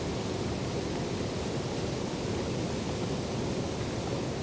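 Steady low rumbling background noise of an underground metro station concourse, with no distinct events.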